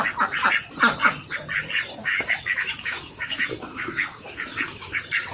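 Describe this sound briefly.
A flock of domestic ducks quacking in a rapid, overlapping chatter as they crowd around scattered grain.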